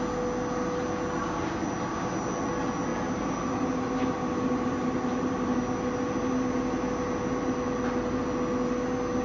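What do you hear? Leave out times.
Blown-film plastic extrusion machine running: a steady machine drone with several held humming tones from its belt-driven electric drive and screw extruder.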